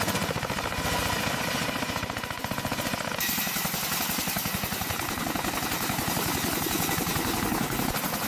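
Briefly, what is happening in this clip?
CH-53K King Stallion heavy-lift helicopter hovering and lifting off: a fast rotor beat under a steady turbine whine. The sound shifts abruptly a few times.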